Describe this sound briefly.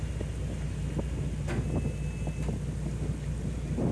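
The landing craft's diesel main engine heard from the wheelhouse.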